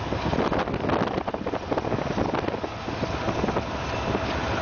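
Heavy wind buffeting on the microphone from a moving car, over the low rumble of road noise and the diesel freight locomotives running alongside.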